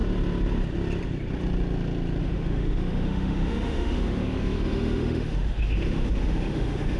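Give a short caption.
Go-kart engine heard from a camera mounted on the kart, its pitch repeatedly rising and falling as the kart accelerates and lifts off around the track.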